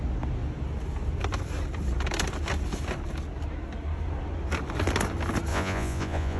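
Steady low rumble of a car or road traffic, with two clusters of rapid clicks and crackles, about one and a half and five seconds in.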